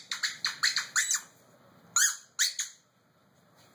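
Squeaky plush dog toy squeaking as a dog chews it: a quick run of about six short squeaks, each dropping in pitch, then two more after a short pause.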